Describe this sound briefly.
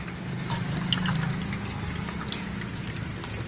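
Dry cat kibble rattling in a plastic container and spilling into glass bowls in scattered clattering bursts, over a steady low rumble.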